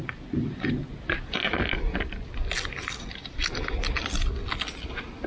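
Garlic being trimmed with a knife and peeled by hand on a plastic cutting board: scattered small taps, clicks and the crinkle of papery skin, the loudest tap about a second in.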